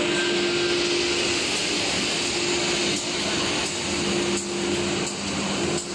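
CNC router running with dust extraction on: a steady hum carrying one constant tone, over a hiss of air, dipping briefly a few times in the second half.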